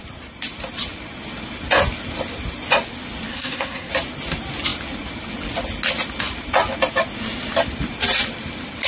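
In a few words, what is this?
utensils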